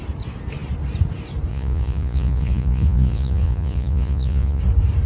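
Wind on the microphone with a steady low rumble, while a bird calls over it in short, falling chirps repeated every fraction of a second.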